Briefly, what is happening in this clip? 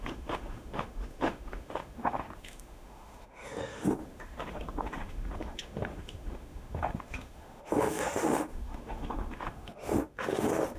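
Close-miked eating: chewing a mouthful of cream pasta noodles with many small wet clicks, broken by a few louder slurps of the noodles.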